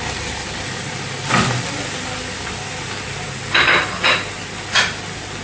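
Sliced red onion and garlic frying in hot oil in a pan, a steady sizzle, with a few sharp clicks about one and a half seconds in and again in the second half.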